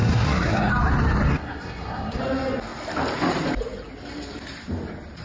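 A loud rushing rumble of street noise that cuts off suddenly about one and a half seconds in. After it, quieter voices talk in the background.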